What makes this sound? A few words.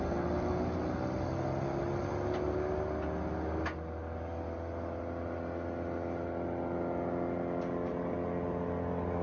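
wood chipper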